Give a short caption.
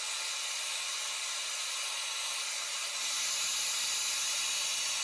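Handheld gas torch burning with a loud, steady hiss as its flame heats a silver spoon.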